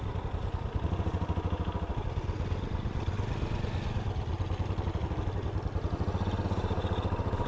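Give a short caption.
Motorcycle engine running steadily while riding.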